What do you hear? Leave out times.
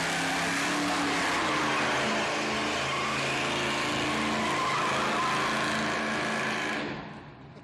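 406 small-block Chevy V8 in a box Chevy Caprice revving hard while the rear tires spin and squeal through donuts on a newly fitted posi rear end.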